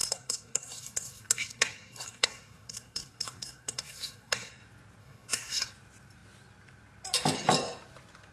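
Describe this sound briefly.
A metal spoon or fork clinking and scraping against a bowl as a börek filling is worked and mixed, in a string of separate sharp clicks.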